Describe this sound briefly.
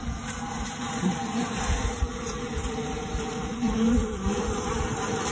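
A mass of honey bees buzzing in a steady, low hum of many wings.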